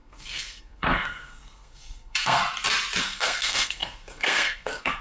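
Tarot cards being shuffled and handled, a run of short, quick slaps and rustles, busiest from about two and a half to four seconds in, as a card is drawn from the deck.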